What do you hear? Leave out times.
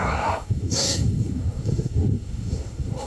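Wind gusting over the microphone on an exposed mountain slope.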